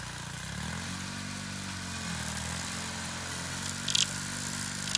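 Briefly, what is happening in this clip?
John Deere 440 crawler dozer's engine running while the machine works a dirt pile.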